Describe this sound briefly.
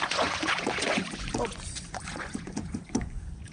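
Irregular knocks, clicks and water splashing on a fishing kayak as a hooked ray is reeled in on a heavily bent rod.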